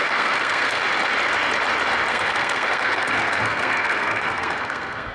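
Congregation applauding steadily, the applause dying away near the end.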